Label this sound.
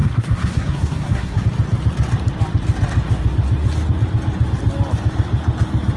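engine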